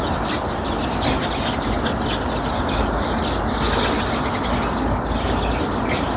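Sparrows chirping, many short overlapping chirps in quick succession, over a low steady background rumble.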